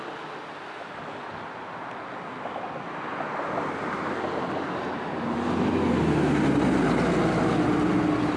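Steady roadside traffic noise, then a fire engine's engine grows louder as the truck drives past close by, loudest near the end. No siren.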